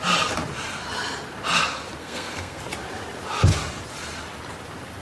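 A man breathing hard in heavy, audible breaths, out of breath. A dull thump just before three and a half seconds in as he drops to his knees on the tatami floor.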